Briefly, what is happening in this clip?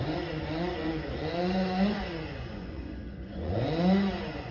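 Gas chainsaw cutting into a tree trunk.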